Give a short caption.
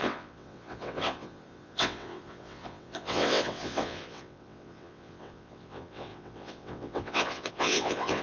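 A cardboard box being handled and worked on by hand: intermittent bursts of rustling, scraping and clicking on the cardboard.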